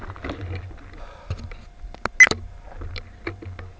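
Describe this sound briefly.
Mountain bike rolling fast down a dirt singletrack, the frame and camera mount rattling and rumbling over the rough ground.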